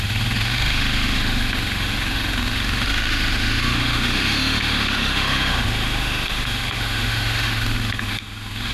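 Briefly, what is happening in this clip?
Quad bike (ATV) engine running steadily under way, heard from on board the machine, its revs rising and falling a few times.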